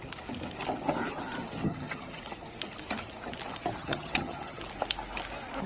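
Wooden boats being poled on a river: water lapping and sloshing around the hulls, with scattered sharp clicks and knocks.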